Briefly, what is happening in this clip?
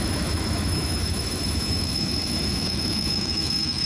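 Passenger coaches and double-deck car-carrier wagons of a train arriving at a station roll slowly past, the wheels rumbling and clicking over the rail joints.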